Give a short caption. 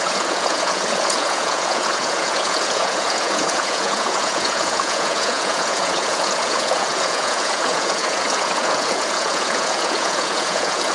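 Stream water babbling and splashing over rocks, a steady, unbroken rush with fine splashing detail throughout.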